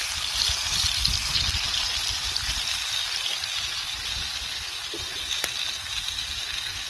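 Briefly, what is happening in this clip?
Food sizzling in a frying pan set on the embers of a wood campfire.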